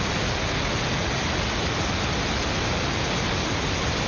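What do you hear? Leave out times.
Steady rush of air and jet engine noise on an airliner in cruise flight, heard as an even, unbroken hiss without distinct tones.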